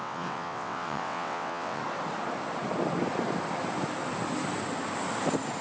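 Steady rush of multi-lane highway traffic passing below.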